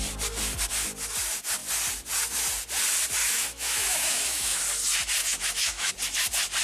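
Quick rubbing strokes of a hand smoothing canvas cloth down onto a car roof coated with contact cement. The strokes come faster, about four or five a second, near the end.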